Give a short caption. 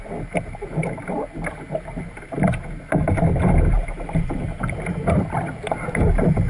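Water churning and sloshing around a capsized kayak while a paddler in the water beside it works his way back into the cockpit, heard muffled from a deck-mounted camera under the surface. Irregular knocks of body and paddle against the hull run through it.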